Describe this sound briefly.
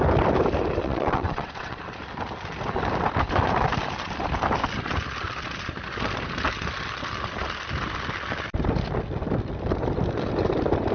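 Wind buffeting the phone's microphone while riding along a road: a rough, gusting rumble that swells and fades.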